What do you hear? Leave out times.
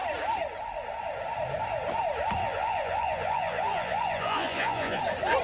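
Ambulance siren.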